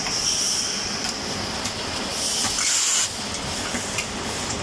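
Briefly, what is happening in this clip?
CNC lathe running with coolant spraying: a steady hiss.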